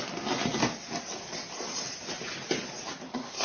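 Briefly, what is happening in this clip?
Wooden spoon stirring a sticky flour-and-milk dough in a stainless steel bowl: irregular scrapes and knocks of the spoon against the metal.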